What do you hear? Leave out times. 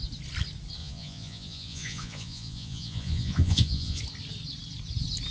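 Hands and feet working in shallow muddy water: faint sloshing, dripping and squelching of mud.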